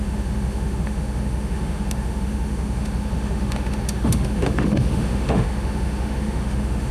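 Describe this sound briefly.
Steady low rumble of a vehicle's running engine, heard from inside the cab.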